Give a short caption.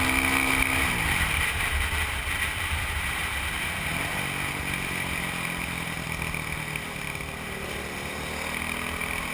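Dirt bike engine under way, revving and shifting so that its pitch climbs and drops in repeated steps, with wind noise on the microphone.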